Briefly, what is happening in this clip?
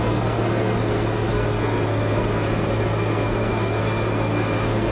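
Log skidder's diesel engine running at a steady speed, heard from the operator's cab, with a constant low drone and fainter steady whining tones above it.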